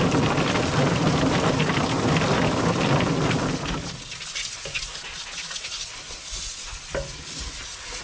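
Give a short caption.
Rite Farm Extra Large Pro Plucker running: its electric motor spins the rubber-fingered drum as scalded Cornish Cross chickens tumble against the fingers under a spray of hose water, a loud, steady churning noise with a low hum.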